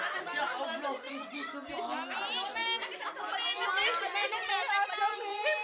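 Several women crying and wailing in grief over one another amid a crowd's overlapping voices, with high, wavering cries about two and a half seconds in and again near the end.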